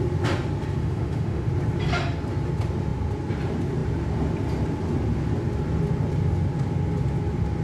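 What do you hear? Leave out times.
Steady machinery rumble with a constant whine above it and a few scattered sharp clicks and knocks.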